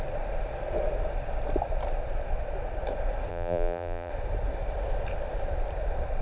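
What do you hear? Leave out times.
Muffled underwater noise picked up by a camera in a waterproof housing held below the surface: a steady low rumble with a hiss over it and a few faint clicks.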